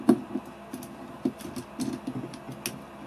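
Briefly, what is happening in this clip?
Small irregular clicks and taps from a screwdriver and hands working the screws and plastic casing of a JVC GX78 camera, one of the screws stripped.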